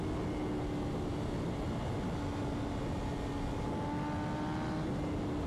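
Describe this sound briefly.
Straight-piped BMW S1000RR inline-four engine running at high highway speed under a steady rush of wind.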